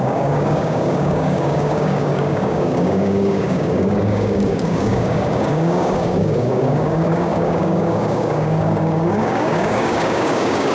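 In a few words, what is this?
race car engine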